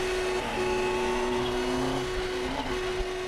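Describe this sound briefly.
Kawasaki Ninja ZX-10R's inline-four engine accelerating through the gears in short pulls.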